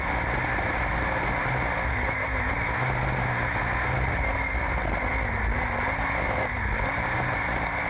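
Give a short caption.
Onboard sound of a sprintcar's V8 racing engine at speed.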